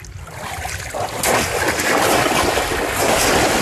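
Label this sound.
water splashing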